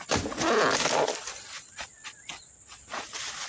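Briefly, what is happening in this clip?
Palm-harvesting chisel (dodos) on a long pole being thrust into an oil palm's crown, cutting through the fibrous fruit-bunch stalk and frond bases.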